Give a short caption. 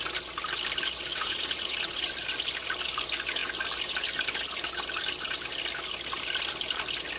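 Steady aquarium water noise: water trickling and splashing at the surface of a fish tank, with many small drip-like pops.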